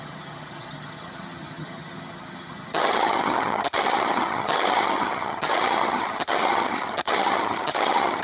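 Smith & Wesson Shield compact pistol fired nine times in a steady string, starting about two and a half seconds in, the shots a little under a second apart. Each sharp crack is followed by an echo that dies away.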